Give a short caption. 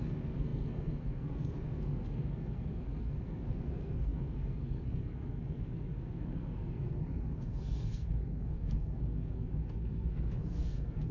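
Steady low rumble of a car's engine and tyres, heard from inside the cabin as it moves slowly in heavy traffic.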